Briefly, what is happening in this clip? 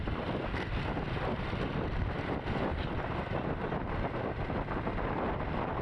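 Steady wind rushing over the microphone of a moving vehicle, with road and running noise underneath.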